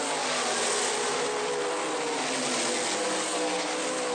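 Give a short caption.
A pack of winged dirt-track sprint cars racing, their V8 engines running hard all together. Their pitch rises and falls over and over as cars pass down the straight and lift for the turns.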